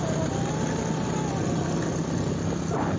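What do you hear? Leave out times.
Motorcycle engine running steadily under way.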